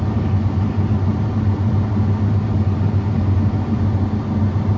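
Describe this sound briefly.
John Deere X9 combine harvester running while cutting wheat, heard from inside the cab.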